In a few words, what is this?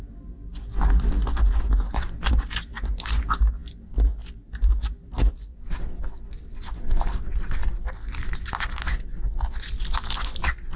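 slime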